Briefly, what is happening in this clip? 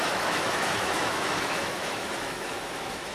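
Diesel locomotive hauling a passenger train passing close by.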